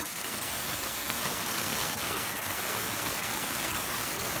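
Tormach PCNC 770 CNC mill running with its 5/16-inch carbide twist drill spinning at 2700 RPM, a steady even hiss as the drill feeds down toward the steel before it begins to cut.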